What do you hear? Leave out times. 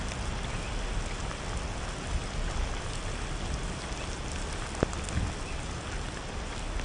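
Steady rain falling on wet streets, with wind on the microphone.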